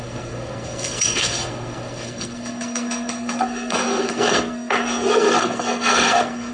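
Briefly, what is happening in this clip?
A wooden bass bar rubbed back and forth against the inside of a double bass top, wood scraping on wood in quick uneven strokes, as the luthier fits the bar to the top's curve.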